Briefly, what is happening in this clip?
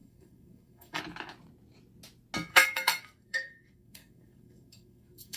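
Tableware clinks and scrapes: a metal spoon knocking and scraping in a ceramic rice bowl, and boiled cockle shells clicking as they are pried open by hand. Several separate clinks.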